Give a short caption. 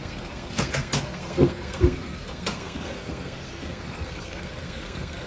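Starch-coated chicken deep-frying in a wok of hot oil, a steady crackling sizzle.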